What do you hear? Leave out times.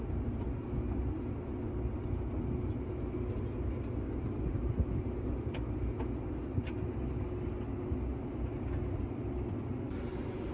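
A tractor engine running steadily under load, heard from inside the cab as it drives through a harvested corn field.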